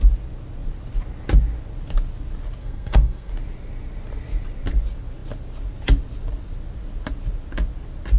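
Stiff chromium Donruss Optic baseball cards being shuffled one by one through a stack in the hands, their edges snapping: a few sharp clicks at irregular intervals, the loudest about one and a half and three seconds in.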